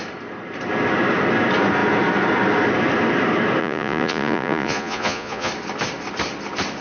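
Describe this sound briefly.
Mechanical power hammer striking hot steel bar stock as it is drawn out.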